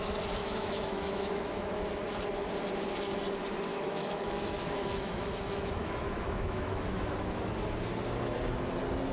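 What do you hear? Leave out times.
Several Formula Renault 2.0 single-seaters' 2.0-litre four-cylinder engines running hard as a pack of race cars passes. Their overlapping engine notes rise and fall in pitch.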